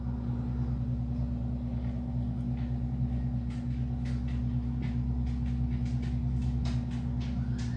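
A steady low hum, with a few faint ticks in the second half.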